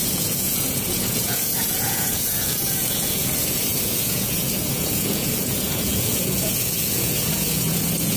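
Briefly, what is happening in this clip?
Salmon fillets sizzling on a grill over charcoal: a steady hiss.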